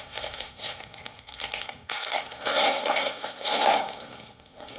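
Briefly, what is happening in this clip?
Trading-card pack wrapper crinkling and tearing as it is opened by hand.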